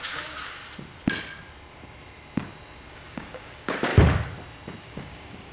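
A softball bat hitting a pitched softball right at the start, a sharp crack, followed by scattered knocks and thuds of balls and bats in the batting cages; the loudest, a heavy thud, comes about two-thirds of the way through.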